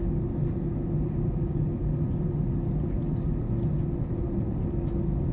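Jet airliner cabin noise: a steady engine and airframe rumble with a constant hum, heard from inside the cabin, with a few faint ticks.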